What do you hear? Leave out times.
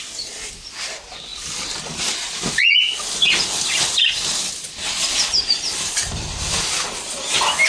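Budgerigars chirping.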